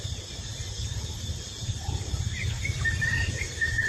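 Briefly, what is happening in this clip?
Outdoor ambience of insects droning steadily in high tones.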